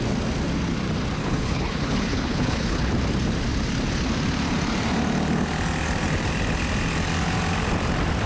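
Briggs & Stratton LO206 four-stroke single-cylinder kart engine running steadily under throttle, heard onboard the kart.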